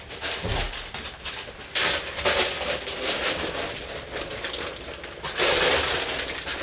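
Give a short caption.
Handling noise: a series of brief scraping and rustling sounds.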